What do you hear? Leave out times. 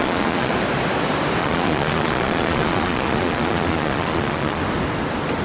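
Rushing whitewater of the Arkansas River: a steady, even wash of water noise that slowly fades.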